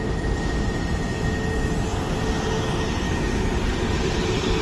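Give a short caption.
Airliner jet engines running at taxi power.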